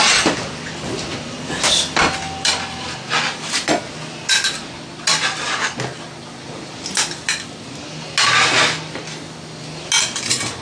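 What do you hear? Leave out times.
Plates and cutlery clattering on a kitchen counter.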